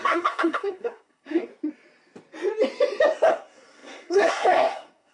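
Two men laughing hard in fits and gasps, the loudest burst about four and a half seconds in.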